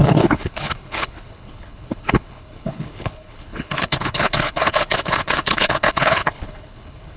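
A rubber mallet thumping rammed moulding sand in a casting flask at the start, then a few light knocks. From about four seconds in, a small metal tube scrapes the moulding sand around the pattern in a quick run of rasping strokes lasting about two and a half seconds.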